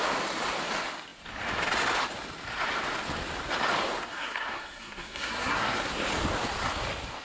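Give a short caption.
Wind buffeting the microphone of a snowboarder's helmet or body camera while riding down a slope.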